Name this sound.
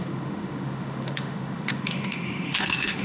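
battery cover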